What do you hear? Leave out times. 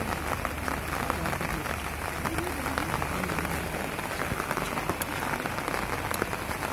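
Steady rain pattering, a dense crackle of many small drops.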